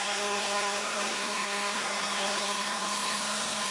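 Bosch 1617EVS plunge router running at a steady speed with a 1½-inch round nose bit on a collet extension, cutting a deep cove into a hardwood molding blank. An even, steady whine throughout.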